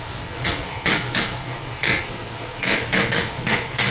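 Chalk writing on a blackboard: a string of about nine short, irregularly spaced taps and scratches as the letters are written.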